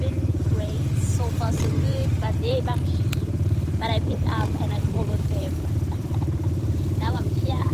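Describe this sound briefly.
Quad bike engine running steadily, with people talking over it.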